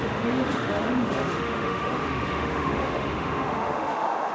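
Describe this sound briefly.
Train running, heard from inside the carriage.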